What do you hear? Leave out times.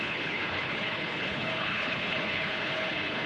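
Colliery pit-cage winding machinery running.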